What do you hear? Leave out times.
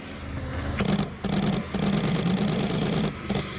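Drift cars sliding through a Formula Drift run, their engines revving up and down hard at high rpm over a hiss of spinning, smoking tyres.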